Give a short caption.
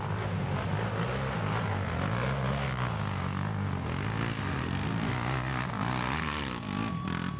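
Dirt bike engines revving, the pitch rising and falling again and again as the throttle is worked.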